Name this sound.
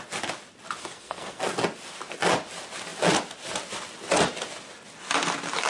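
bubble wrap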